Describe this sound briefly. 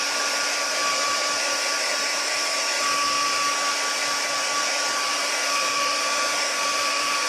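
Handheld hair dryer blowing steadily: a constant rush of air with a thin, steady whine.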